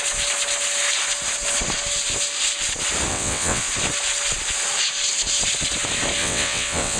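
Handheld hairdryer blowing steadily: an even rushing hiss with a thin steady whine, broken by scattered low thumps.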